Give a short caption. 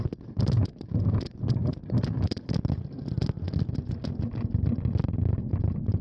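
Bicycle riding along, heard from a phone lying in its wire-mesh handlebar basket: a low rumble of wind and road with frequent knocks and rattles as the basket jolts.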